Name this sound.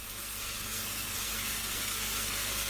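frying steak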